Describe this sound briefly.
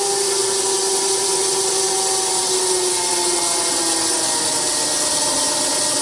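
Pandjiris 30-6AB welding positioner's variable-speed table drive turning the table and welding chuck in the opposite direction.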